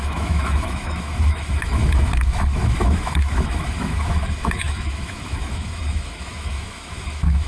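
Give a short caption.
Whitewater rapids rushing past a canoe's bow, with a heavy low rumble and several sharp knocks.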